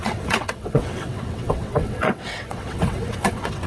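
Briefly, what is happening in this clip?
Irregular small plastic and metal clicks and taps from hands working at the internal panels of a Toshiba Portégé R700 laptop's opened underside.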